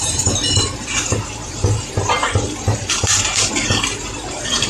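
Pan of water at a rolling boil with noodles in it, bubbling. A little under three seconds in there are two sharp knocks as a wooden spatula stirs the noodles against the pan.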